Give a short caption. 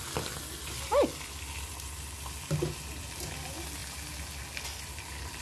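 A slab of parboiled pork belly frying in oil in a pan, with a steady sizzle. A few sharp knocks come through the sizzle.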